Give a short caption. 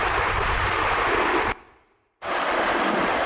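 Fast, muddy stream in high water rushing and churning over rocks, a steady loud rush of water.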